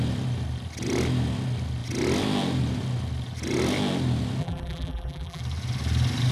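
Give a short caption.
Honda Supra Fit's small single-cylinder four-stroke motorcycle engine, running on a Supra X 125 carburettor.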